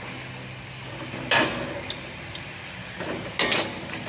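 Metal spatula stirring and scraping a thick spice paste around a wok, with a sharp knock of metal on the pan about one and a half seconds in and a few quicker clicks a couple of seconds later.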